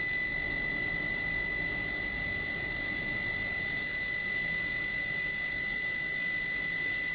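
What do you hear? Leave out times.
Fiber laser tube-cutting machine running while it cuts a steel tube held in a rotary chuck: a steady high-pitched whine over a hiss.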